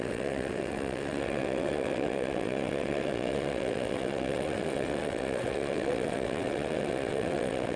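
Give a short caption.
River water rushing steadily down a cascade over smooth rock chutes into pools.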